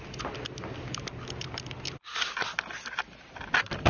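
Footsteps going down stairs with rustling and irregular light clicks from a camera carried by hand. The sound drops out for an instant about two seconds in, and then more scattered clicks and rustling follow.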